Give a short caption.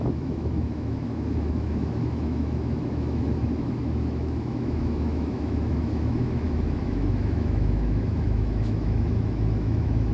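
Irish Rail Class 22000 diesel multiple unit's engines idling with a steady drone.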